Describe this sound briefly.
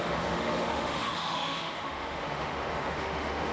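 Car driving along a road, heard from inside the cabin: a steady low engine hum under tyre and wind noise.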